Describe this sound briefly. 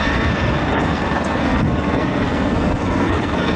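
Firefighting helicopter flying low overhead: a steady rotor beat and turbine whine.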